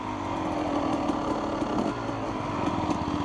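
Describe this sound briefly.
KTM 250SX two-stroke dirt bike engine running at idle.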